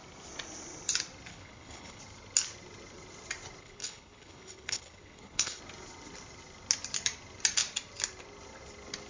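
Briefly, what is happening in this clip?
Small open-ended spanner clicking and ratcheting against the 8 mm bolt heads and metal housing of a hedge trimmer's cutter head as the bolts are undone: irregular sharp metallic clicks, some in quick clusters.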